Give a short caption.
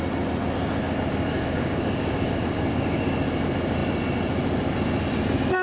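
Diesel multiple unit running through the station, a VT614 railcar with steady engine and wheel noise.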